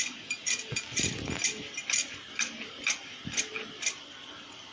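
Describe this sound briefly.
Glass bangles on the wrists clinking with each back-and-forth stroke as hands roll dough into thin ropes on a wooden rolling board.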